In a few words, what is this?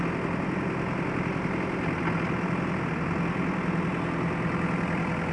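backhoe loader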